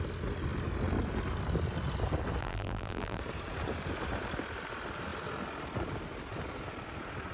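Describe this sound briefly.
Restored Ford 3600 tractor's three-cylinder diesel engine running steadily as the tractor drives along the road.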